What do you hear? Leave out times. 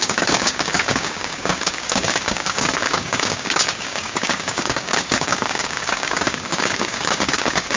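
Steady rain falling, heard as a dense, irregular patter of individual drops ticking close by.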